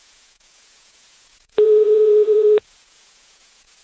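Telephone ringback tone: one steady beep about a second long, the line ringing at the called end while the call waits to be answered.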